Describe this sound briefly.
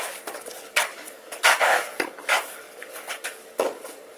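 Tennis rally on a clay court: a string of sharp knocks from rackets striking the ball and the ball bouncing on clay, with scuffing footsteps.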